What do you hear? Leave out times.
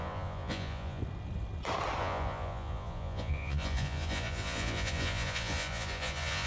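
Fireworks display.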